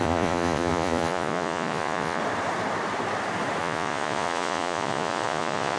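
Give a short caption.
Small Baltic Sea waves breaking and washing up on a sandy beach: a steady rush of surf.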